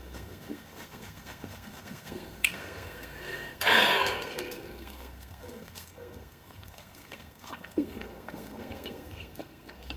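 A person biting into and chewing an avocado cheeseburger close to the microphone: soft wet chewing and mouth clicks, with one louder noisy burst about three and a half seconds in.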